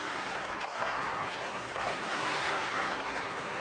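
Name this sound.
crowd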